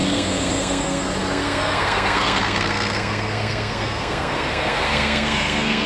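Diesel engines of a convoy of vintage semi trucks running as they drive past one after another, with tyre rush. A broad swell of a truck passing close about halfway through.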